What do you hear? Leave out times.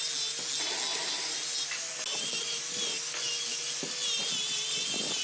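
A few sharp knocks.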